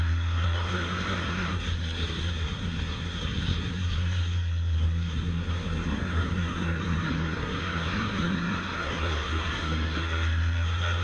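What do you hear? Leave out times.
Bomber-class stock car's engine running at race pace, heard from the hood.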